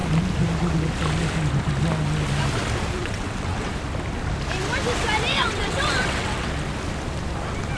Les marines 1 "espace médical, Grosseto-Prugna, France - Plage de Porticcio
Beach Sound
Capture / ZOOMH6
July 2022